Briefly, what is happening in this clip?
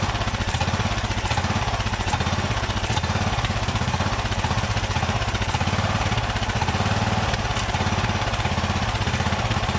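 Craftsman 20 hp lawn tractor engine running steadily while its carburetor is adjusted with a screwdriver.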